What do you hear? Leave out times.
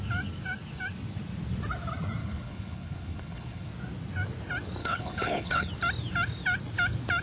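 Turkey yelping.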